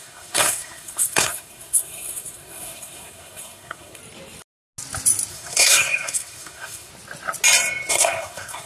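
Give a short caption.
A few sharp scratches and clicks as a match is struck on a matchbox.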